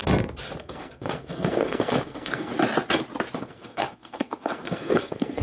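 A cardboard box being handled: flaps scraping and crinkling as they are forced shut, with scattered knocks. Strong thumps near the start and near the end come from the camera being set down and picked up.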